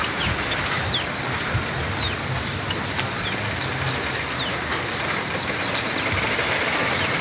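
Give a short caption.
Wind rushing steadily through a bamboo grove's leaves, with short, high bird chirps throughout.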